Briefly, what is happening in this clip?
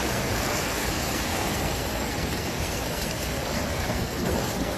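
Sea waves washing against a rocky sea wall.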